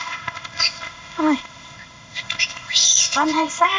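Macaques calling: short high squeals, a brief pitched cry about one and a half seconds in, and a longer wavering cry that falls in pitch near the end.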